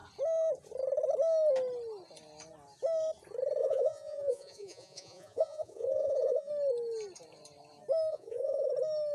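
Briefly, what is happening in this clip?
Ringneck dove (burung puter) cooing.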